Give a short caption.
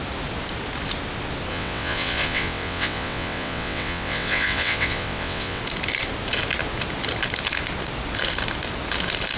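Plastic packaging crinkling and rustling in short, irregular bursts as it is handled and torn open by hand.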